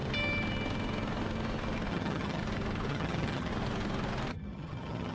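Rescue helicopter's rotor and engine running as it flies low over the boat, a steady low beat under a broad hiss. About four and a half seconds in, the hiss cuts out abruptly and the sound drops, leaving the low rotor tone.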